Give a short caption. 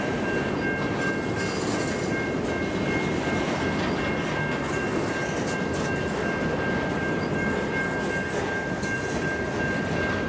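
Freight train of covered hopper cars rolling past at close range: a steady rumble of steel wheels on the rail, with a steady high-pitched whine above it.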